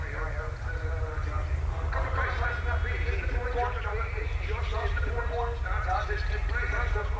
Lillingstone Dayrell with Luffield Abbey, UK - british motorcycle garnd prix 2013 ...
moto3 race 2013 ... warm up lap and first few race laps ... lavalier mics ...